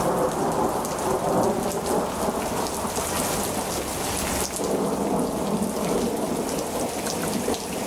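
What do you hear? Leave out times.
Heavy rain with thunder rumbling, a thunderstorm recording.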